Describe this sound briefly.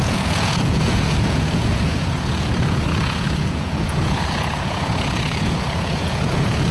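Cessna A-37 Dragonfly's twin turbojets heard in flight overhead: a steady rumble that slowly fades.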